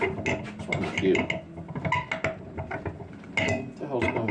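Metal clicks and clinks of a steel socket being worked off and onto a socket extension clamped upright in a bench vise, in irregular small knocks.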